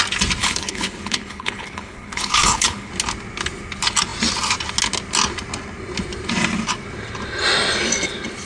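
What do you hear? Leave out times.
Hard plastic pieces of a Crazy Octahedron Plus twisty puzzle clicking and clattering against one another as it is put together by hand, in irregular runs of light clicks.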